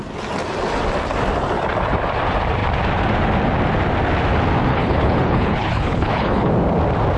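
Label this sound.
wind noise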